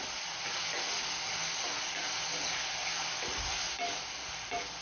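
A wooden spatula stirring and scraping boiled potato cubes through onion-tomato masala in an aluminium kadai, over a steady sizzle of frying.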